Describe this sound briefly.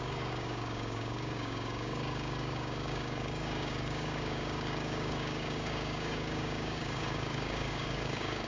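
2017 Rokon Ranger two-wheel-drive motorcycle's single-cylinder engine running steadily under load, pulling up a loose dirt hill in low gear.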